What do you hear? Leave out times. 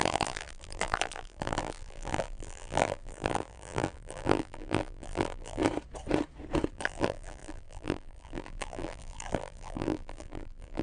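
Close-up crunching and chewing of frosty slabs of ice: a steady run of crisp bites and crunches.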